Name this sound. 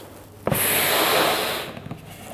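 balloon inflation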